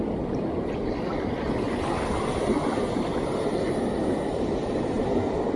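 Ocean surf breaking and washing up a sandy beach as a steady rush of water, a little fuller about halfway through, with wind rumbling on the microphone.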